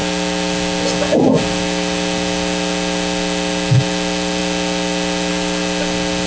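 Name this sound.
mains hum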